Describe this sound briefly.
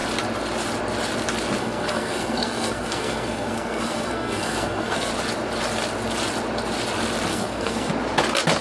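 Egg salad being worked by hand in a stainless steel bowl over a steady hum.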